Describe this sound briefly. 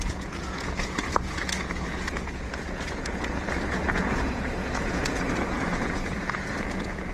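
Mountain bike rolling along a dirt singletrack: steady tyre and wind noise with many scattered clicks and rattles from the bike.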